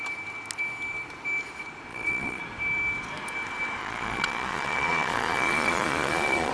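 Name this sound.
fire engine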